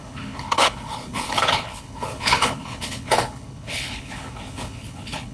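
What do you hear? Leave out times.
Hands handling a phone box and its accessories.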